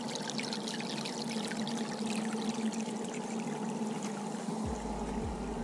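Small forest stream trickling and splashing over rocks and a little ledge, a steady rush of running water with fine bubbling. A low rumble comes in near the end.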